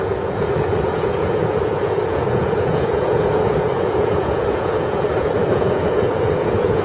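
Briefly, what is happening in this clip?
A steam-hauled train of passenger coaches rolling slowly, with a steady rumble and hum that do not change.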